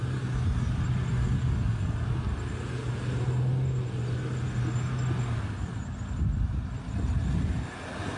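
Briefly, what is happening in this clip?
Mahindra Thar's engine revved hard and held at high revs while its wheels spin in soft soil, in two long pulls.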